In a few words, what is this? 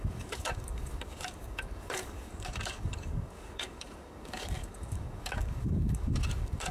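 shovel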